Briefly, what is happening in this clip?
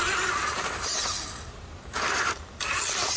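Axial Capra 4WS RC rock crawler clambering over frozen rocks: its tires and chassis scrape and grind on stone while the small electric drivetrain whirs. The sound goes in stop-start spells.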